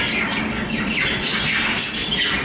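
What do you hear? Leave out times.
Several young budgerigars chattering without a break, a busy mix of quick warbling chirps and sharp clicks.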